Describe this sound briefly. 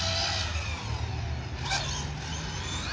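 Arrma Limitless 6S RC car's brushless electric motor whining as it is driven, its pitch rising and falling over and over as the car accelerates and slows.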